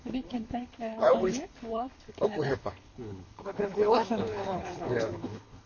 Kunene, Namibia - Himba chief long interwiew
I was in Namibia, the Kunene Region, camping with a group of 9 people from different countries. Here you can listen to our official meeting with the chief of an Himba Village, close to the Opuwo city. Our Himba guide translates for us chief's questions and gives him back our answers and our questions. The Himba chief was very curious to know how could 10 people from different places meet to be there all together. He was also curious about our countries, how far they were (in walking days!). He could not imagine people non having any children, or man having just one wife... His second wife joined us and you will hear us greeting her saying "Moro!" which means hallo in Himba.
You can hear our guide explaining in details how the chief id dressed, the special giraffe-leather shoes he has, etc. Then he shows us the way the woman are dressed and coloured with the special mix of Ocra anf animal fat, which is typical of the Himba women.